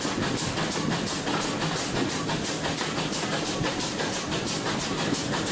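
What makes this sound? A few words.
steam train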